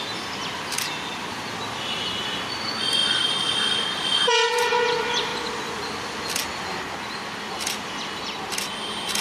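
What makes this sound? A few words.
diesel locomotive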